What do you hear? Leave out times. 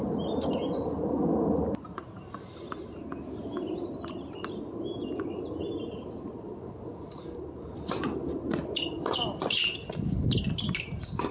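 Tennis balls being struck by rackets and bouncing on a hard court in a doubles rally.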